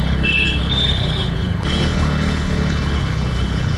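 Busy road traffic: a steady low rumble of engines and tyres, with a few brief high-pitched tones about half a second to one and a half seconds in and a sharp click just before two seconds.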